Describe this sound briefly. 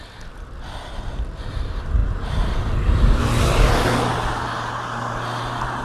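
Wind buffeting the microphone and a cyclist's heavy breathing on a steep climb.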